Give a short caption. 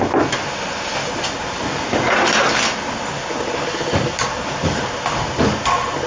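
Objects being handled on a stone workbench.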